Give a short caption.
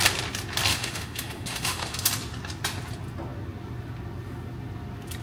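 Kitchen handling noise.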